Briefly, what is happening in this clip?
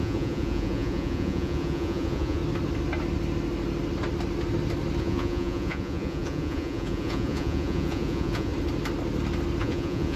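Fishing boat's engine running steadily at a constant speed, a low hum of several steady tones.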